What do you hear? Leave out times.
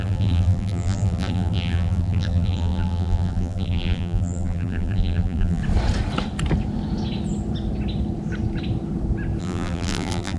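Birds chirping here and there over a faint low steady hum.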